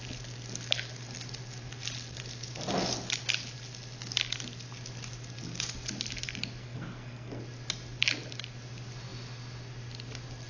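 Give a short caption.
Crisp breaded crust of a deep-fried lobster bite crackling and crunching in scattered short crackles as it is pulled apart by hand, over a steady low hum.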